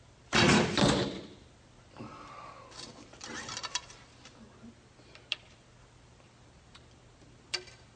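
A Hoyt Buffalo recurve bow shot: two loud sharp cracks about half a second apart, the string's release and then the arrow striking the target. Then a softer clatter of arrows in a back quiver as the next one is drawn out, and two light clicks near the end as it is fitted to the string.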